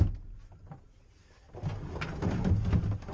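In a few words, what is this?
wooden plank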